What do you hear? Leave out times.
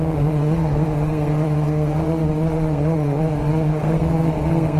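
Blade 350 QX3 quadcopter's brushless motors and propellers humming steadily in flight, heard close up from the camera mounted on the drone.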